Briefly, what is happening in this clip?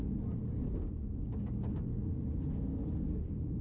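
Rally car's engine running hard at speed, revs rising and falling, heard from inside the stripped cabin, with stones and gravel clattering against the underside in sharp ticks and knocks.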